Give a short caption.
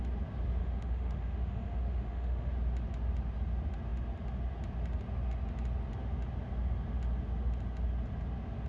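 City bus driving along, a steady low rumble of engine and road noise with scattered faint rattling clicks.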